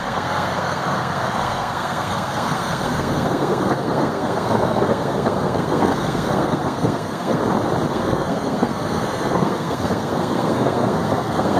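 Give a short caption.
Churning wake and spray thrown up behind a Littoral Combat Ship's waterjets at full power, around 40 knots, with wind buffeting the microphone.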